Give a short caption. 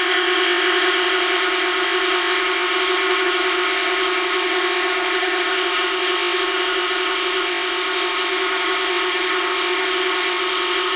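Metal lathe running, its carbide tool cutting a tightly clamped stack of soda-can aluminum squares down into thin shim washers: a steady high whine.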